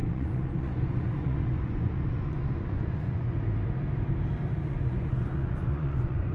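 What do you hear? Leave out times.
Steady low rumble of a car driving at road speed, heard from inside the cabin: engine and tyre noise.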